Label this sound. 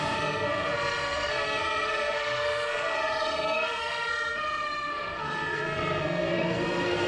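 fire truck siren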